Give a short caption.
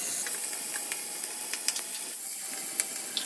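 Sliced onions, green chillies and whole spices sizzling in oil and ghee in a pressure cooker, with a wooden spatula scraping and tapping against the pot as they are stirred.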